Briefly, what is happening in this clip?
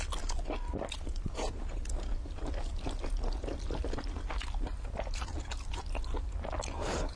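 Close-miked eating: chewing and biting of pan-fried pork buns and hot-and-sour glass noodles, with many short wet mouth clicks and smacks, and slurps as the noodles are sucked in.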